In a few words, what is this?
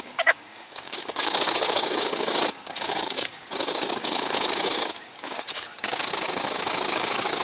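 metal file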